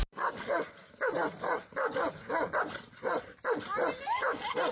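Large guard dogs, a Tibetan mastiff and a Gaddi dog, barking in a rapid run of short barks, about three a second, with a few higher whining notes mixed in about four seconds in.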